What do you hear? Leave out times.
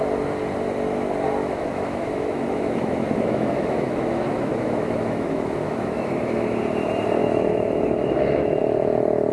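Motorcycle engine running at low revs while riding slowly.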